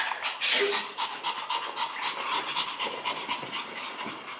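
Small dog panting fast and rhythmically, close by. There is one louder sniff-like breath a little under a second in.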